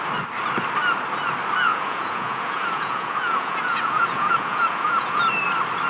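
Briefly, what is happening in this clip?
A flock of birds calling continually over the steady wash of the sea. The calls are short and many, and crowd into louder, busier bunches several times.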